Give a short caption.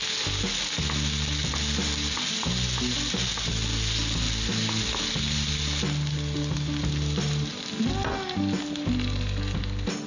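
Bacon, mushrooms and onion sizzling as they are stir-fried in a frying pan with a wooden spatula, later with spinach and cherry tomatoes, with an occasional click of the spatula.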